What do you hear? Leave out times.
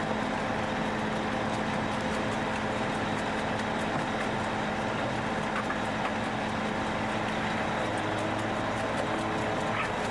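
Heavy diesel engine of trenching machinery running loud and steady at a constant speed.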